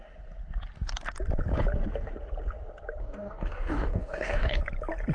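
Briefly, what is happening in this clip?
Creek water sloshing and gurgling around a GoPro dipped at and below the waterline.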